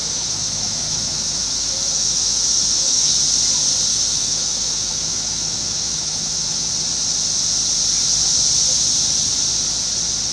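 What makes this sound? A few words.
cicadas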